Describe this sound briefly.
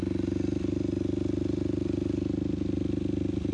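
Dirt bike engine revving with its pitch rising and falling as it climbs a loose gravel hill.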